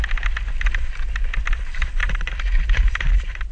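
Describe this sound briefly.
Mountain bike riding fast down a rough woodland dirt trail: continuous wind buffeting on the camera microphone over the rattle and clatter of the bike and tyres across dirt, leaves and roots.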